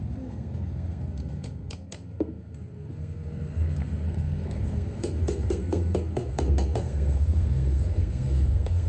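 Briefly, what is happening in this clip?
Steel parts of a bottle hydraulic jack clinking and tapping as they are handled and fitted together.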